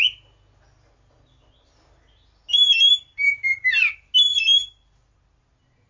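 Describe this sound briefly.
Oriental magpie-robin of the Javan race (kacer jawa) singing.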